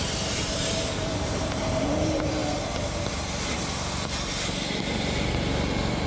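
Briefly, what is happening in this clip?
Oxy-fuel cutting torch running steadily as it cuts through steel plate.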